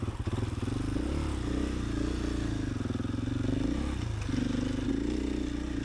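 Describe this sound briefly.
KTM EXC-F 500 single-cylinder four-stroke enduro motorcycle engine running under way. Its note rises and falls again and again as the throttle opens and closes, with short dips where it eases off.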